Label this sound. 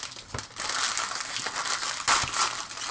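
foil wrapper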